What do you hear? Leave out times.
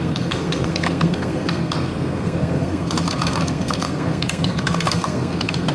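Typing on a computer keyboard.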